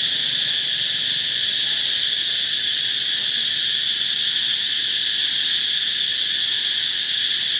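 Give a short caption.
Loud, steady chorus of insects: an unbroken high-pitched buzz that holds the same pitch and level throughout.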